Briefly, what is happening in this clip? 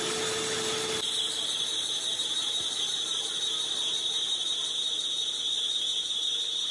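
Metal lathe turning a cast-iron engine cylinder sleeve, the cutting tool giving a steady high-pitched squeal over the running machine.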